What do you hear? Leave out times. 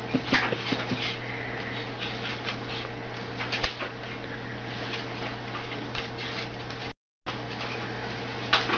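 Short, scattered animal squeaks and clicks over a steady background hum.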